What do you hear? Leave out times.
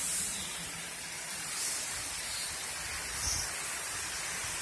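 Strong gusting wind with heavy rain.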